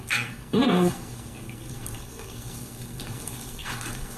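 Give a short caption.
Wet mouth smacking while eating sauce-coated food with the fingers: a string of short, sharp wet smacks and clicks.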